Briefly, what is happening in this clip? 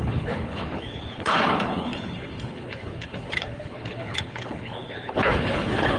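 Hand-tool work on sheet metal: a few sharp metallic knocks and clanks at irregular intervals.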